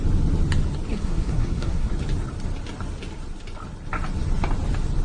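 Soaked sago pearls being added by hand to a pot of hot milk on a gas stove: scattered light clicks and taps at irregular times over a steady low rumble from the burners and the simmering milk and jaggery syrup.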